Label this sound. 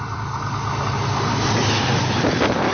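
train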